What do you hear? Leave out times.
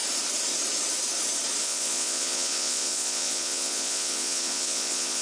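Oxy-propane torch burning with a steady hiss alongside a propane preheat torch, heating the copper boiler's firebox stays for silver soldering.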